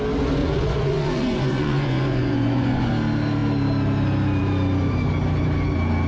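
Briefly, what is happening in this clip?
Late model stock car's V8 racing engine at full race pace, its pitch repeatedly climbing as it revs up.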